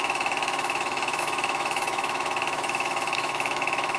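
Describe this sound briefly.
Film projector running: a steady mechanical whir with a fast, even clatter that does not change.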